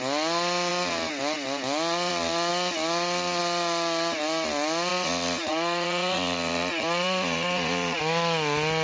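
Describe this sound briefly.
Two-stroke chainsaw cutting into a large tree trunk at full throttle.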